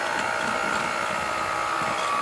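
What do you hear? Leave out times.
Electric hand mixer whipping mascarpone cream in a glass jar.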